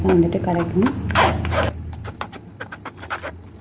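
A metal spoon scraping and pressing wet grated potato pulp through a steel tea strainer: a short scraping rush, then a run of light, irregular clicks of spoon on steel. A voice is heard briefly at the start.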